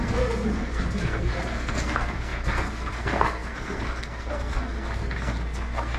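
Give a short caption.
Shuffling footsteps and clothing rustle of a small group walking bent over through a low coal-mine tunnel, with scattered irregular clicks, faint murmured voices and a steady low hum.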